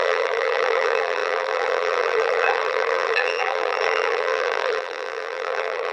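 Train passing on the line: a steady rush of noise with a few brief high tones in the middle, dropping away near the end.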